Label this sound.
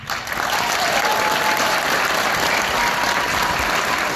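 audience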